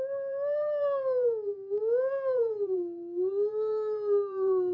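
A woman singing one long unbroken "ooo," her pitch gliding up and down to trace a wavy high-and-low path. It rises early on, dips, swells to a higher bump, dips again, then slides gradually lower near the end.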